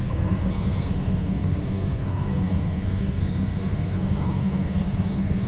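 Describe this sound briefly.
Outdoor field ambience: a steady high-pitched insect drone over a low steady hum, with scattered short bird chirps.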